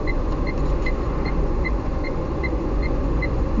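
Car idling in traffic, heard from inside the cabin as a steady low rumble, with a faint high tick repeating about two and a half times a second.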